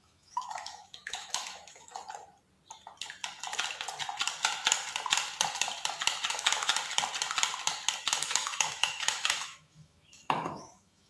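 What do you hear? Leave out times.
Whisk beating eggs in a ceramic bowl, the tines clicking against the bowl: a few slower, uneven strokes.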